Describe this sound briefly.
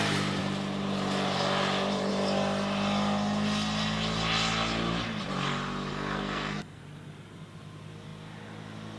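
Suzuki V-Strom 650 XT's 645 cc V-twin engine running as the motorcycle is ridden through bends.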